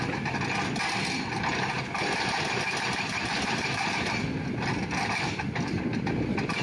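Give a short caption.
Kobelco SK200 excavator breaking rock with a hydraulic breaker attachment: the engine running under load with the rapid, continuous hammering of the breaker, which eases off briefly a few times.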